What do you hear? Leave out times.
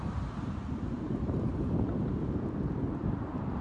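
Steady motor traffic on the highway alongside, with a low wind rumble on the microphone of a camera riding on a moving bicycle.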